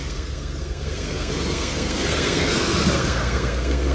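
Small waves washing onto a shingle beach, swelling to a peak near the end, over a low rumble of wind on the microphone.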